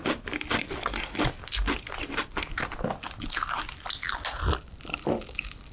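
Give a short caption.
Close-miked eating of cookie choux pastries.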